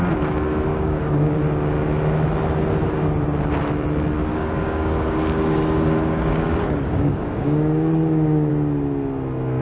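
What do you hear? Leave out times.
Onboard sound of the FR450GP race motorcycle's single-cylinder engine at racing speed, with wind rush. The engine note climbs and steps through repeated gear changes.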